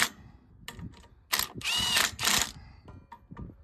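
Cordless impact wrench run in short bursts on a bolt of a wheel line's hydraulic drive: a brief burst at the start, then three quick bursts about one and a half seconds in, each a rattling hammer over a rising motor whine.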